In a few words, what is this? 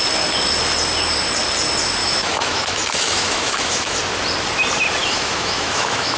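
footsteps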